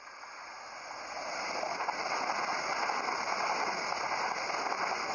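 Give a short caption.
Multiple-unit passenger train approaching and passing close at speed.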